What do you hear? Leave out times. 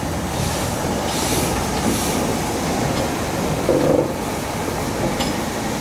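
LMS Stanier Black Five steam locomotive giving off a steady hiss of steam.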